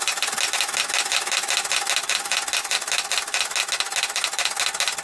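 Pair of antique Bing toy steam hammers, belt-driven by a toy steam engine, tapping in a rapid, even rattle.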